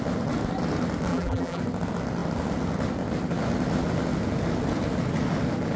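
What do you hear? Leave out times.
A long string of firecrackers going off in a dense, continuous crackle.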